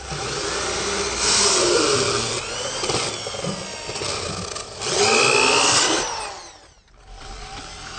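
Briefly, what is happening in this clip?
Power drill spinning a rotary dryer-vent cleaning brush on a flexible rod inside the dryer vent duct, knocking lint loose. It runs in three bursts with its pitch sweeping up and down.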